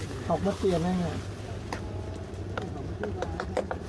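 Durian fruit on the tree being tapped with a small hand tapper to judge its ripeness by ear: faint, sharp knocks, a couple spaced out at first, then a quicker run near the end.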